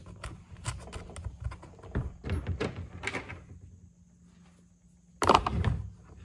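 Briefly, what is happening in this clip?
Handling noise from fitting small nuts and a screwdriver onto screws through a plastic case lid: scattered clicks, taps and knocks.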